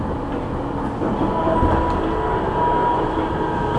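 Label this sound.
electric train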